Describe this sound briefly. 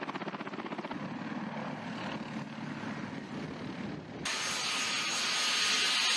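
Military helicopters, Mi-8 and Mi-24 types, running: loud rotor and turbine noise as they sit on the ground, lift off and fly past.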